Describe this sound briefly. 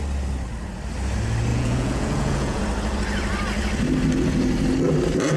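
A sport motorcycle's engine idling steadily.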